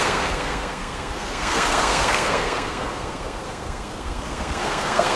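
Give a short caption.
Ocean surf breaking on a sandy beach.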